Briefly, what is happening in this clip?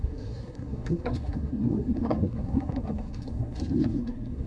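Fishing boat's outboard motor running steadily at low speed, a constant hum. Wind noise on the microphone, and a few sharp clicks and knocks from gear being handled.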